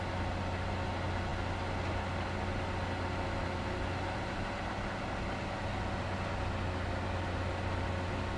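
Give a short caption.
Heavy diesel engine running steadily as a Cat log loader swings and sets a large log onto a logging truck's trailer.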